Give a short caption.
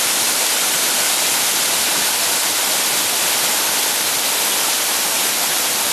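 Waterfall cascading over rock into a pool, a steady unbroken rush of water.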